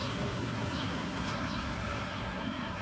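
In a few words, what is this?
garbage truck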